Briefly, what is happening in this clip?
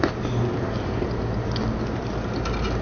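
Close-miked eating.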